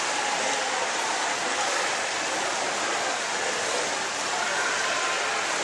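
Steady rushing and splashing water noise of an indoor swimming pool.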